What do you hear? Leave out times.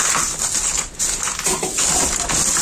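Potting soil poured and spread by hand over a plastic seedling cell tray: an irregular rustling of soil with many small scrapes of hands on the plastic.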